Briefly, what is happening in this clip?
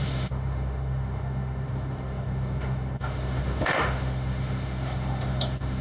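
Cutlery on a china plate.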